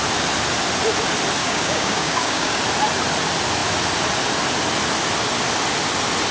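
Waterfall rushing: a steady, even noise of falling water with no break.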